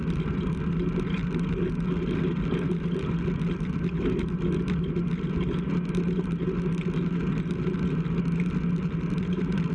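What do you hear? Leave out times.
Steady, loud wind rumble over the microphone of a bike-mounted GoPro on a road bike being ridden.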